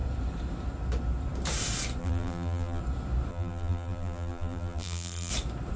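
Cordless drill-driver running in three short bursts, backing out the screws that hold a black plastic cover on an electrical box, over a steady low hum.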